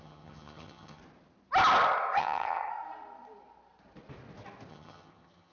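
A dog barking twice in quick succession about two seconds in, the barks echoing in the hall.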